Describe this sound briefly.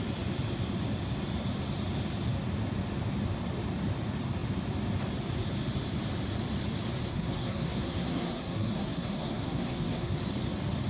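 Large smoke machine with a fan turbine running at half power, blowing out a continuous jet of fog: a steady rushing hiss with a thin high whine on top.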